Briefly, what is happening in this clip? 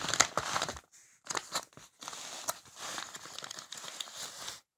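Clear plastic wrapping on a pack of fireworks rockets being crinkled and torn open by hand, in several stretches of rustling and crackling with short pauses between them.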